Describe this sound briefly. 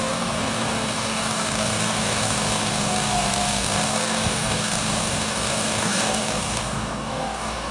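Diesel engines of a Caterpillar tracked excavator and a dump truck running steadily, the pitch shifting now and then as the excavator works.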